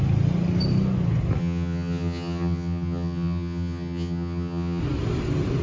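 A motor vehicle engine runs nearby with a steady low rumble. A few light metallic clicks come from a T-handle wrench working a nut on a motorcycle frame.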